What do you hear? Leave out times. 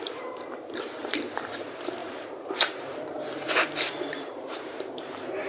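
Close-up eating sounds: rice and curry mixed by hand on a steel plate and chewed, with many small wet clicks and squishes.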